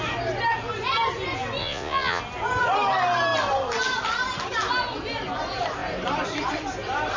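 Several children's voices shouting and calling to each other across a football pitch during play, overlapping throughout.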